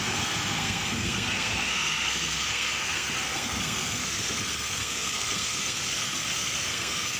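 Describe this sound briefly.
Heavy rain pouring steadily onto a flooded road, with vehicles driving past through the standing water.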